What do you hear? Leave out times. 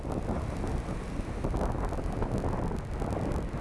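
Wind buffeting the camera microphone over the steady road and engine noise of a moving car, the level rising and falling in gusts.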